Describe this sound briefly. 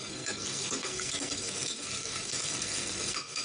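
Sliced onions sizzling steadily in hot oil in an open stainless steel pressure cooker.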